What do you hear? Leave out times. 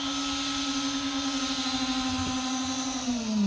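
Concrete needle vibrator's motor running at a steady high hum while the column concrete is compacted.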